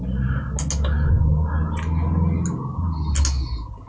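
Computer mouse clicks: a pair of sharp clicks about a second in, a single one about two seconds in, and another pair near the end, over a low steady hum.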